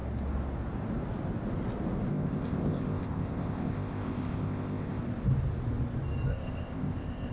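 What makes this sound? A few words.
vehicle engine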